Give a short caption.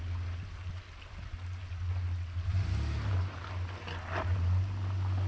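Toyota Land Cruiser engine idling with a steady low hum.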